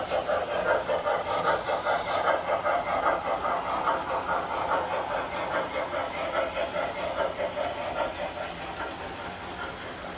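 Tinplate model train running on its track: a steady, fast metallic clatter of wheels and cars that grows fainter near the end.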